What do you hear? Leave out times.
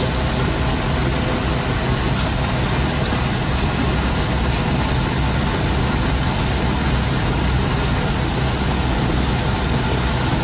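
Bus running on the road: a steady, even drone of engine and road noise with a constant low hum.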